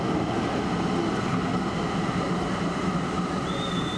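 Tram running through an underground station, a loud steady rumble from its passing, with a brief high squeal near the end.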